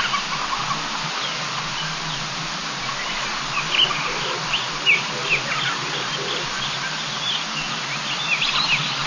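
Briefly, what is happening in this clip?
Wild birds calling in short, scattered chirps and whistles over a steady background hiss.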